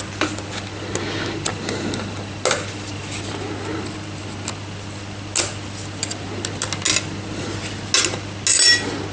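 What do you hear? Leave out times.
Small metal clicks, taps and scrapes of a hex key and a steel pick working a broken cutting insert and its screw out of a milling cutter. The clicks are irregular.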